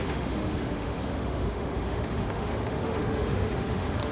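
Steady city street noise: a low rumble of traffic and buses mixed with wind buffeting the phone's microphone.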